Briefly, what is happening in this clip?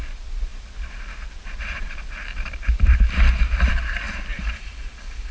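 Snowboard sliding and carving over snow, its edge scraping and hissing on the surface, with wind buffeting the microphone as a low rumble.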